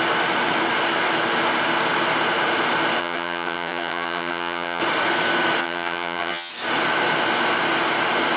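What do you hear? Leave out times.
Vertical milling machine running.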